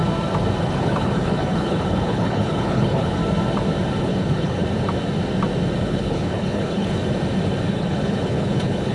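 Steady engine and road noise of a car driving slowly, heard from inside the cabin.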